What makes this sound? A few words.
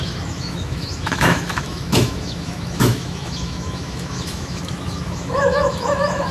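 crispy food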